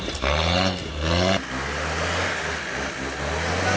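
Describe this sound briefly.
Land Rover Discovery Td5's 2.5-litre five-cylinder turbodiesel revving hard in repeated bursts, each rising in pitch, as the truck climbs over rocks.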